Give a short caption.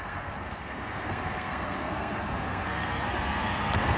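Outdoor garden ambience with birds chirping: repeated short, high calls through most of the clip.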